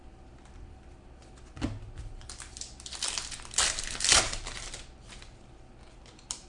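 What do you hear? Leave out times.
Trading-card pack wrappers being torn open and crinkled by hand, in three bouts of rustling.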